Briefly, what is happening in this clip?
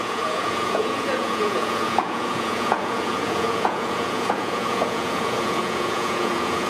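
A steady mechanical hum holding a few fixed tones, with scattered sharp knocks and clicks at irregular intervals over it.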